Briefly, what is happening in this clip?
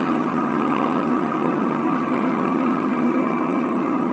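Fidget spinners' ball bearings whirring steadily as they spin on a wooden tabletop.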